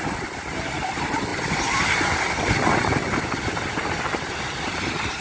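Wind buffeting the microphone, a steady low rumble, over small waves washing onto a sandy beach.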